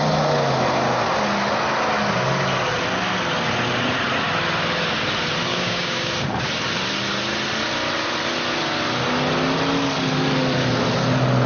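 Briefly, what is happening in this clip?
Lifted pickup truck engines revving hard while driving through a mud pit, the engine note rising and falling.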